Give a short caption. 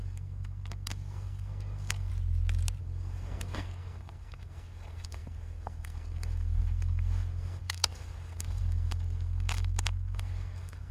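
Jerusalem artichoke tubers and roots being pulled and broken out of loose soil by gloved hands: scattered snaps, crackles and rustles of roots tearing and soil crumbling, over a low rumble.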